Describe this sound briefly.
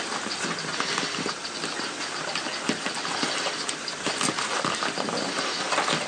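Rolled newspaper tubes rustling and tapping against a cling-film-wrapped plastic basin as they are joined and woven by hand, in irregular light clicks and rustles.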